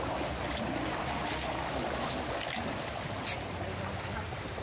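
Steady rush of flowing river water, with a few faint sharp ticks.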